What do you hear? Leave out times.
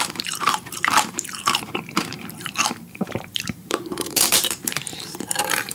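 Close-miked crunching and chewing of strawberry tanghulu: the hard, glassy sugar shell cracks between the teeth in many sharp crackles, one after another.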